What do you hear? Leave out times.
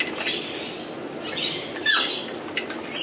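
Sun conure's beak clicking, tapping and scraping at a clear plastic drawer foraging toy filled with pellets, in small irregular clicks and rustles.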